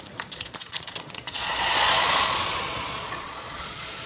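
Spices crackling and spluttering in hot oil in a small aluminium pot as a tempering for dal. About one and a half seconds in, a loud sizzle bursts up and slowly dies away as the cooked dal is poured into the hot tempering.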